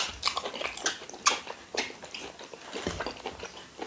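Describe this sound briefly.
Close-up mouth sounds of people eating egusi soup and fufu with their hands: an irregular run of wet chewing, lip smacks and small clicks.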